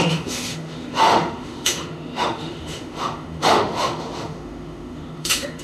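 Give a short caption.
Clicks and knocks of a plastic toilet-seat mounting bracket being handled and set down onto a ceramic toilet bowl.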